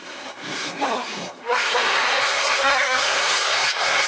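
A boy's screaming voice played backwards and distorted by a pitch-shifting 'G-Major' edit effect. It gives short warbling cries at first, then from about halfway a loud, sustained, harsh scream whose pitch rises near the end.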